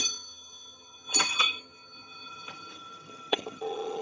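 Kellogg wooden wall crank telephone's original bells ringing on a ring cycle from a line analyzer, cutting off just after the start and dying away, with two light strikes a little over a second in. A click follows, and steady dial tone comes on near the end.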